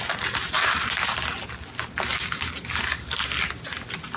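A tightly sealed mailing envelope being worked open by hand: paper crinkling and rustling, with quick irregular tearing crackles.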